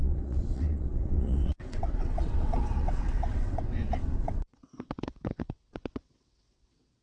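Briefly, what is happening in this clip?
Car cabin road rumble.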